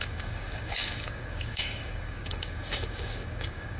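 Two sharp clicks about three-quarters of a second apart, with a few faint ticks, as small parts and a plastic bag are handled by hand.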